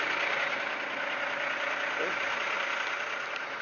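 A heavy truck's engine idling steadily.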